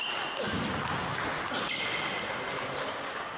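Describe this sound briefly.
Table tennis balls struck by paddles and bouncing on the tables in a rally: an irregular run of sharp clicks and pings, some ringing briefly, with the echo of a large gym hall.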